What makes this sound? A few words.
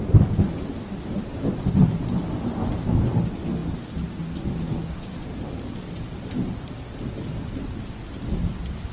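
thunderstorm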